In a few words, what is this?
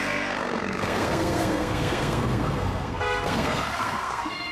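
car engine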